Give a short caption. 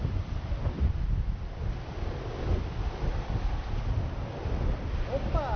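Wind buffeting the microphone over heavy surf breaking against the pier's pilings in a rough, storm-swelled sea: a steady, gusting rumble throughout.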